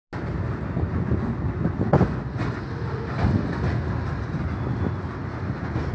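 Freight train of loaded ballast hopper wagons rolling past, a steady rumble with occasional knocks of wheels over the track. The sound cuts out for a moment just after the start.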